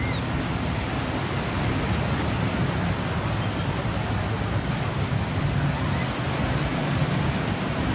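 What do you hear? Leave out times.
Wave pool surf: a steady rush of churning water and breaking waves.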